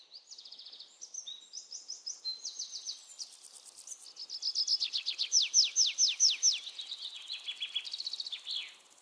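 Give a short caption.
Birds trilling and chirping in rapid high runs over a steady chirring of crickets.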